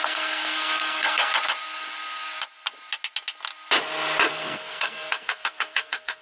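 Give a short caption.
Handsaw cutting through a log in steady strokes.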